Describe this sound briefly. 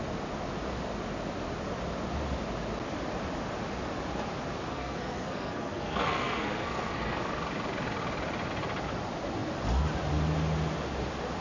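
Muddy floodwater rushing steadily in a flash flood.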